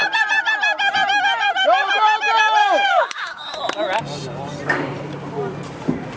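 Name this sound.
cheering spectator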